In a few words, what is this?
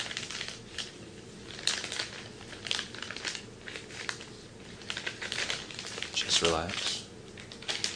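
baby wipes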